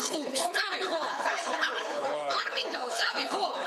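Several people talking over one another in an agitated exchange, a woman's voice closest.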